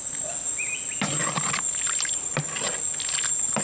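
A wooden ladle knocks sharply against a metal wok three times, with lighter clicks of stirring between, over a steady high-pitched insect drone.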